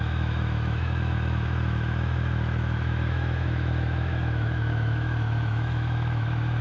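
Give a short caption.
2011 Triumph Speed Triple 1050's inline three-cylinder engine, with an Arrow exhaust, being started.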